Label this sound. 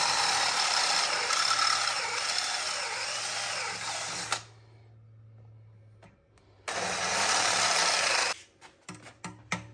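drill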